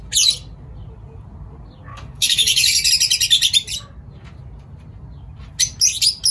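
Small cage birds chirping: one short chirp, then a rapid chattering burst of about a second and a half, then a quick run of sharp chirps, about six a second, near the end.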